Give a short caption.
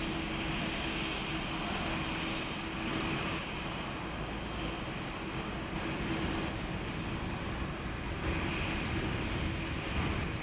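Boeing 737 jet engines at takeoff thrust as the airliner lifts off and climbs away: a steady, even jet noise with a constant low hum underneath.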